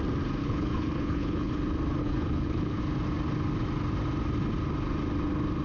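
Motorcycle engine running at a steady cruising speed while riding, its pitch holding level, under a constant rush of wind and road noise.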